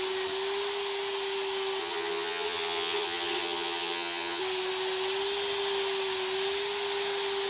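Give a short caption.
Dremel rotary tool running steadily, a high whine that wavers slightly in pitch, as its abrasive buffing wheel scrubs rust off steel needle-nose pliers.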